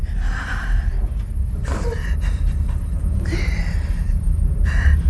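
A woman gasping in pain, a few short sharp breaths, over a steady low rumble.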